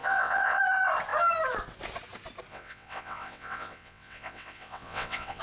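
A rooster crowing once, a drawn-out call about a second and a half long that drops away at the end, followed by faint, scattered sounds from hens feeding.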